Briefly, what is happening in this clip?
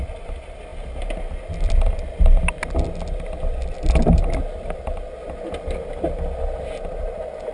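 Muffled underwater sound picked up through a camera housing.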